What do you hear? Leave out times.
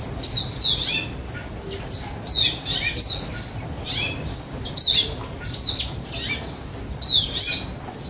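Young house finch singing.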